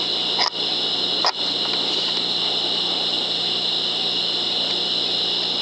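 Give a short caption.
Steady, high-pitched chorus of night insects in a field.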